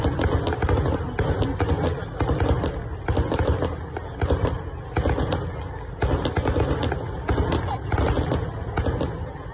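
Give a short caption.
Fireworks display.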